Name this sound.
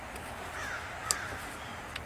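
rifle parts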